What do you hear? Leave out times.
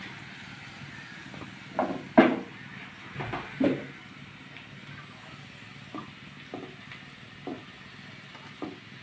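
Chopped vegetables sizzling steadily in a non-stick frying pan, with scattered taps of utensils against the pan.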